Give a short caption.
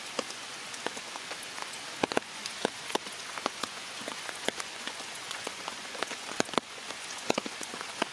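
Steady rain falling, with many sharp individual drops striking close by at irregular moments.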